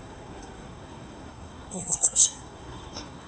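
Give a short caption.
A small songbird calling.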